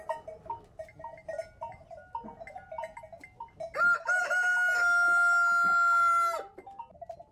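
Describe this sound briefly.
Barnyard animals.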